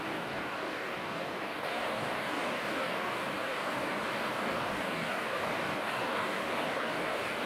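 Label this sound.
river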